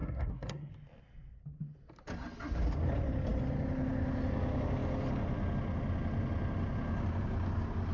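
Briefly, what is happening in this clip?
A ratchet chain binder is released with sharp clicks and chain rattle.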